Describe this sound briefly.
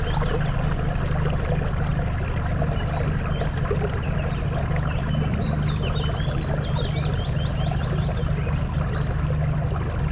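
Wetland ambience: birds singing in short phrases now and then, over a steady low hum and a dense even background.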